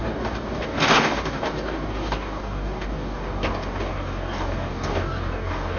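Motorhome cab while driving slowly: a steady low engine hum with small rattles, the hum getting a little fuller about three and a half seconds in. A short loud burst of noise about a second in.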